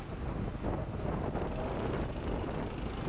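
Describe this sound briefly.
A 9 hp go-kart engine running hard.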